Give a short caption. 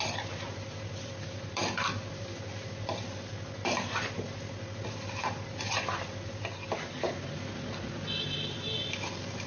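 A spoon clinking and scraping against a bowl while raw prawns are stirred into a spice marinade: scattered, irregular soft knocks and clicks, quiet overall.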